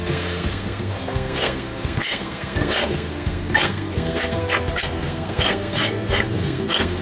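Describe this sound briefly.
Folded pen's metal nib scratching across paper in a series of short strokes as it letters with ink.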